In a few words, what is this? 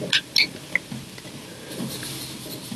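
makeup compact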